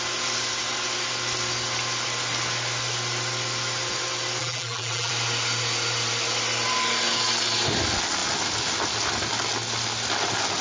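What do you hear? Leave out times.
Bissell Helix vacuum cleaner running with a steady motor hum.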